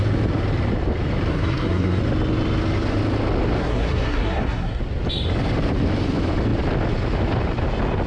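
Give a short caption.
Motorcycle engine running with wind and road noise while riding slowly through congested traffic.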